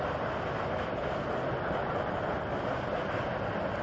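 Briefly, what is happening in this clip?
Mud and water erupting from the ground in a tall jet, making a steady, loud rushing noise without a break.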